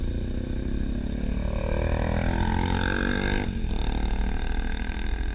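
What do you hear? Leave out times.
BMW F650GS motorcycle engine running at low riding speed with a steady rumble.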